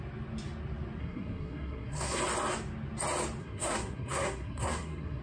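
Udon noodles being slurped with chopsticks: one longer slurp about two seconds in, then four short quick slurps about half a second apart, over a steady low hum.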